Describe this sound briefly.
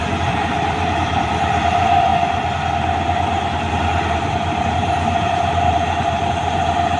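Malkit 997 combine harvester at work cutting a standing crop: its engine and threshing machinery running steadily and loudly, with a constant whine over the rumble.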